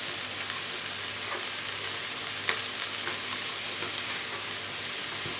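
Sliced mushrooms and onion sizzling in oil in a multicooker bowl on its frying setting, a steady hiss. A few faint knife taps on a wooden cutting board sound over it as chicken breast is cut.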